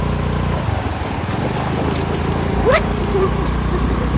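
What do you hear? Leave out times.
Scooter engine running under way.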